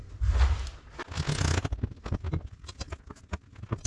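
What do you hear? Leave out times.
Irregular clicks, knocks and scrapes of tools and wood being handled on a plywood workbench during a panel glue-up, with a low rumble underneath.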